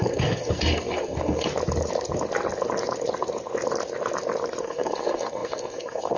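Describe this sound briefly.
Lamb cooking in an aluminium pot with a steady sizzle, and a wooden spoon stirring and knocking against the pot.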